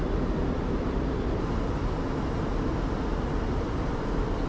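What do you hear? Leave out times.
Steady in-flight noise inside an Airbus A330-based Voyager tanker: an even rush of air and engines with no distinct tones.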